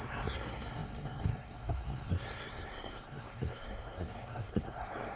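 A high-pitched cricket-like trill, pulsing steadily about six times a second, with a few faint soft taps underneath.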